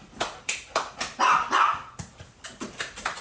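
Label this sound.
dog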